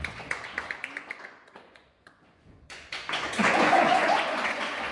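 Applause from audience and cast. The clapping thins and fades to a brief lull about two seconds in, then breaks out again, louder and denser.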